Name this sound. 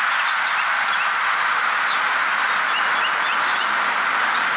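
ambient noise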